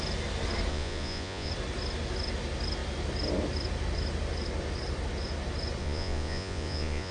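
An insect chirping steadily, short high chirps at about two to three a second, over a low steady rumble.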